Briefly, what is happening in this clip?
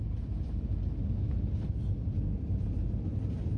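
Jet airliner rolling along the runway, heard from inside the cabin: a steady low rumble of the engines and the wheels on the pavement.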